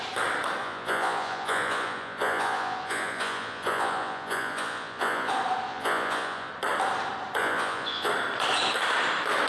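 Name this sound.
table tennis ball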